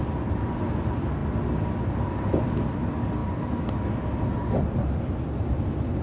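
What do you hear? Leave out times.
Steady drone of an express coach cruising at highway speed, heard inside the passenger cabin: engine and tyre-on-road noise.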